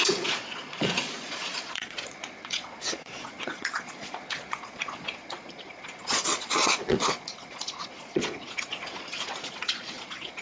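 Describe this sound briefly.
Close-miked eating: crunchy bites and chewing of sauced fried chicken.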